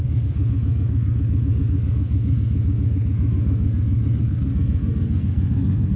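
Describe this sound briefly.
Victory Vegas V-twin engine through a Bassani Pro-Street turnout exhaust, running at low road speed. Its revs fall and rise a few times as the bike slows, turns and pulls on.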